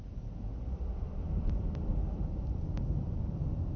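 Low rumble of a car driving, engine and road noise heard from inside the cabin through a cheap dash camera's microphone, growing louder over the first second and a half. A few faint ticks come in the second half.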